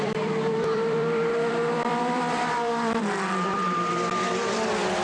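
Mini stock race cars' four-cylinder engines running hard on a dirt oval, several engines heard at once at different pitches. About three seconds in, some engine notes drop as the cars back off, while another holds a higher note.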